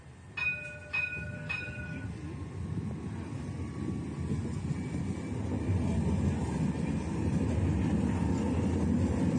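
An Alstom Citadis Dualis tram-train sounds its warning bell three times, about half a second apart, then rumbles past on the track, its running noise growing steadily louder as it draws level.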